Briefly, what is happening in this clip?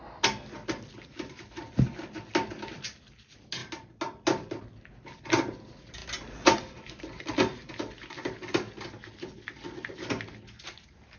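Clicks, taps and knocks of a screwdriver and gloved hands working on a bare steel desktop PC chassis while the front USB and audio panel is worked free.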